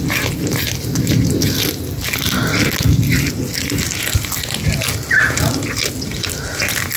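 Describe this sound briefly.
Two cats chewing and crunching raw fish, in quick, irregular crunches.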